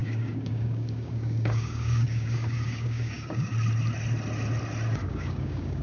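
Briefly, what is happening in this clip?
Outboard motor running at a steady speed, a constant low drone, with the rush of water and wind as the small open boat moves over the sea.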